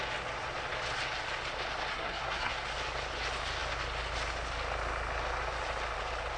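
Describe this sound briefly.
Lifeliner 3 air ambulance helicopter, an Airbus H135 twin-turbine with a ducted tail rotor, hovering low near the ground. Its rotor and turbine noise runs loud and steady throughout.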